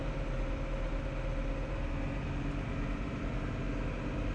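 Fendt Favorit 511C tractor's diesel engine running steadily while driving, heard from inside the cab as a deep, even drone.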